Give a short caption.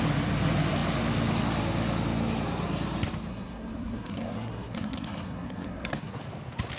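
Aerial fireworks going off.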